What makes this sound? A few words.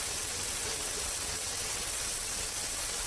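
car engine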